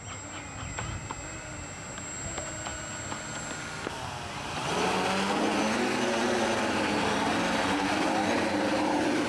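Four drone motors and propellers on a homemade quadcopter boat, running quieter with scattered clicks at first. About four and a half seconds in they rise to a loud, steady buzz as the craft throttles up to lift off the water.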